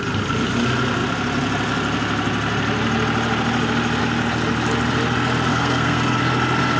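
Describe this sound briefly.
Compact diesel tractor running steadily at working speed while pulling a rotary cutter through weeds.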